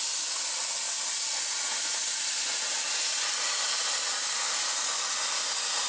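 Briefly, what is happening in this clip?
Hypertherm Powermax 1250 air-plasma torch on a CNC table cutting 1/8-inch mild steel, with a steady loud hiss.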